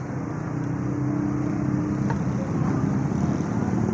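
A motor vehicle engine running with a steady low drone, growing slowly louder.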